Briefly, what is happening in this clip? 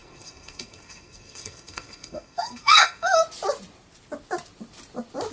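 Four-week-old Samoyed puppies calling in a string of short, high whines and yips.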